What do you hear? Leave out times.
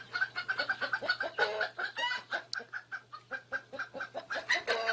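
Farmyard chickens clucking rapidly, with a couple of louder squawks.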